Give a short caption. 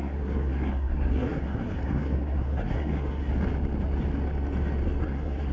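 Wind rushing over a helmet-mounted microphone, with the drone of a Suzuki Burgman 650's parallel-twin engine and road noise as the scooter cruises at highway speed.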